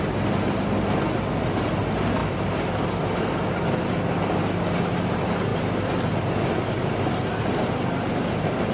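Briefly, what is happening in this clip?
SUN-520C automatic vertical sugar packing machine running, a steady continuous mechanical rattle and whir from its feeder and packing mechanism.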